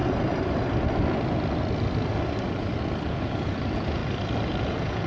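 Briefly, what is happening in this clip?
ATR 72 turboprop airliner on approach, heard from a distance as a steady, even rumble of engine and propeller noise.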